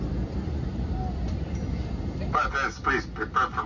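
Steady low rumble of airliner cabin noise inside an Airbus A321neo descending towards landing. A person's voice talks briefly over it near the end.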